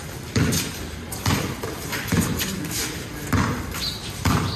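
A basketball bouncing on an outdoor concrete court, five dribbles about a second apart.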